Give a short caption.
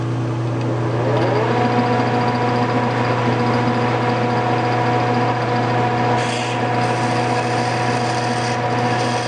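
Metal lathe running as a deliberately dulled 3/8-inch twist drill bores into spinning brass bar stock; the dull edge keeps the drill from grabbing in the brass.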